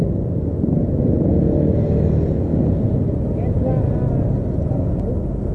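Steady low rumble of road traffic on a busy street, with faint voices about two-thirds of the way in.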